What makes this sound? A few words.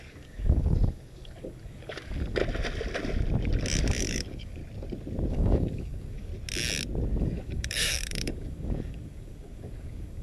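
water splashing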